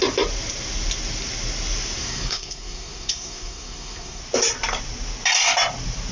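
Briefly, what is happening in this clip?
Diced pork deep-frying until crisp in a wok of hot oil: a steady sizzling hiss, broken by about a dozen sharp crackles and knocks scattered through.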